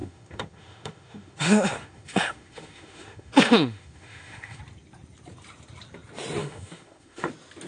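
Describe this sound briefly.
Live groupers thrashing and splashing in a shallow plastic tub of water as they are tipped in from a net, in irregular bursts.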